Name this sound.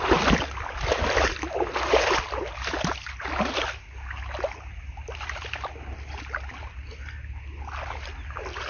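water splashing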